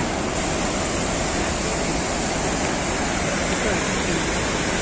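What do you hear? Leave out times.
Kuntala Waterfall's water falling and rushing, a steady, even wash of noise that does not change.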